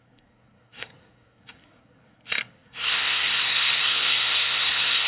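Power ratchet spinning a small bolt at an engine's crankshaft position sensor. It gives a few short blips first, then runs steadily with a high whine for about three seconds before cutting off sharply.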